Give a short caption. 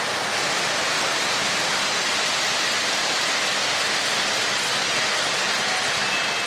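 O-gauge model freight train running on three-rail track: a steady rushing roll of wheels and motors with no break or rhythm.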